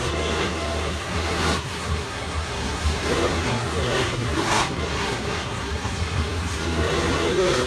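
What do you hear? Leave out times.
Several monster trucks' supercharged V8 engines running and revving as they drive round the arena floor. Their pitch rises and falls over and over above a steady low drone.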